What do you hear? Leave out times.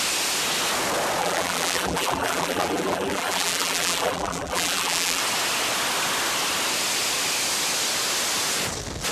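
Loud wind rushing over a helmet-mounted camera's microphone in skydiving freefall, a steady roar broken by brief dips.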